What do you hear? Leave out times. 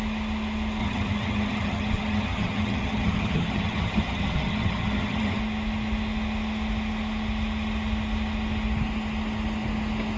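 A steady low hum over a low rumble with frequent short thumps.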